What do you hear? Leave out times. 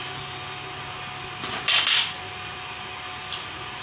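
Hard plastic clicks and clacks of a battery adapter being handled and latched against a Parkside cordless impact driver and its batteries.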